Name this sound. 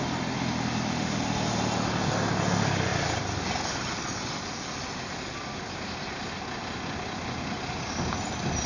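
vehicle engine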